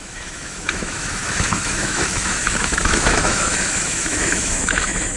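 Mountain bike riding down a dirt trail: a steady rush of tyre and wind noise with a low rumble and scattered short clicks and knocks from the bike over the rough ground.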